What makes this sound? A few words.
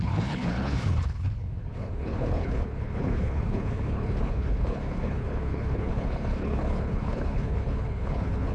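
motorcycle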